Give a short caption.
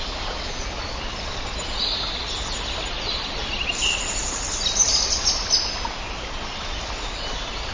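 Forest ambience: a steady background hiss with small birds chirping and twittering.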